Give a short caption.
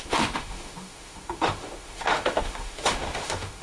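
A few light, separate clicks and taps of small parts and a hand tool being handled against the blind frame on a door.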